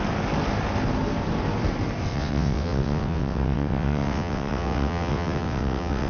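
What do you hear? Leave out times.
Pure stock race car engine running hard at racing speed, its pitch rising and falling through the turns, along with other race cars in the pack. Heavy wind rushes over the microphone.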